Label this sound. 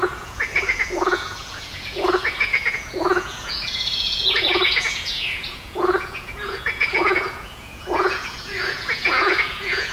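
animal calls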